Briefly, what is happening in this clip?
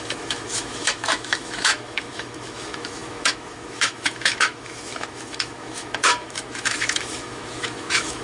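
Hard plastic fan housing halves clicking and knocking as they are handled and fitted back together, in irregular sharp taps.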